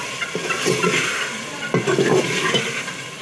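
A steel ladle stirring and scraping onions frying in oil in an aluminium cooking pot, clinking against the metal, with a light sizzle underneath. The sharpest knock comes about one and a half seconds in.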